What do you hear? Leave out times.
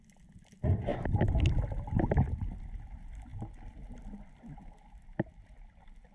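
Water sloshing and gurgling around an action camera in a waterproof housing, with scattered sharp clicks.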